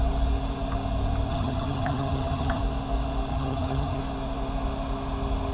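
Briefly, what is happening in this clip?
Steady low hum and hiss, with a few faint light clicks.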